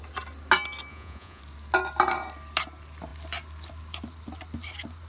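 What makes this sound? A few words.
spoon and pot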